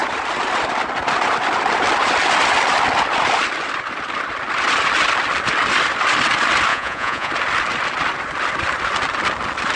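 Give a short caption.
Strong gusty wind buffeting the microphone: a loud, rough rushing that swells and eases from gust to gust.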